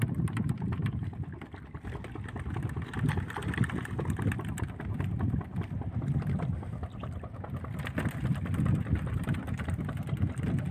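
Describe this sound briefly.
Low rumble of wind buffeting the microphone and sea water moving against a small wooden boat's hull, rising and falling unevenly.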